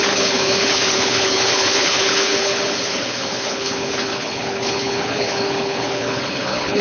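Vacuum cleaner running with a steady whine, crunching and crackling as it sucks up glitter, sequins and confetti from a rug; it gets louder briefly near the end.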